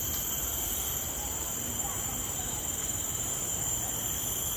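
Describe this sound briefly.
Steady, high-pitched drone of insects, several tones held at once, over a low background rumble.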